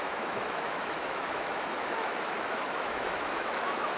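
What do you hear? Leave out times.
A flock of birds calling, many short honking calls overlapping continually over the steady wash of water on the shore, with a few sharp clicks.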